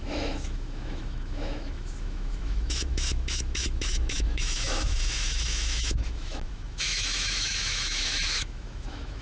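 Air hissing out of a fat-bike tyre valve as the tyre pressure is let down after being pumped up for climbing: a quick run of short spurts about two and a half seconds in, then two longer steady releases of a second or two each.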